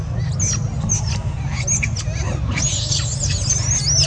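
Young long-tailed macaques screaming: a string of short, high-pitched squeals that runs together into rapid, continuous squealing in the last second and a half.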